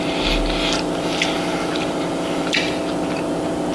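A person chewing food close to the microphone, with a few sharp mouth clicks, the loudest about three quarters of the way through, over a steady low hum.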